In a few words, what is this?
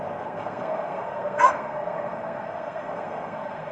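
dog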